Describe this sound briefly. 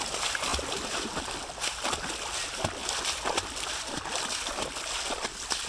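Flood-swollen river water rushing and splashing with constant irregular splashes.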